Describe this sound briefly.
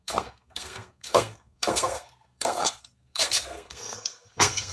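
Metal ladle stirring and scraping fried tapioca pieces coated in thick jaggery syrup around a metal pot.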